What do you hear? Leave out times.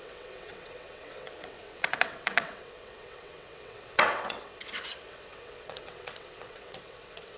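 Clicks and knocks of hard plastic and metal parts being handled as the CopperHead fiber adaptor is fitted onto its mounting plate on the camcorder.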